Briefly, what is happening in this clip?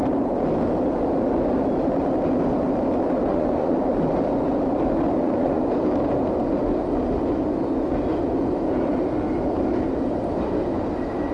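Nagano Electric Railway 3500 series electric train running, heard from inside the car.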